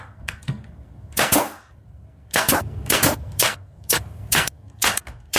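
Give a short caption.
Porter-Cable pneumatic nail gun firing finishing nails through beadboard wainscoting into the wall. It fires a few single shots.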